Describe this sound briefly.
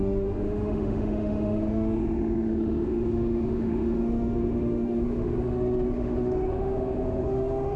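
Honda CBR600RR inline-four running through a Hotbodies Stinger slip-on exhaust under way, its note climbing slowly as it pulls.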